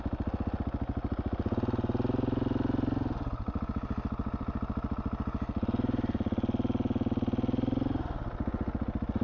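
Husqvarna 701's single-cylinder four-stroke engine pulling under throttle: the revs climb and drop off sharply twice, then climb again near the end.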